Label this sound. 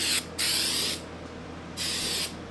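spray can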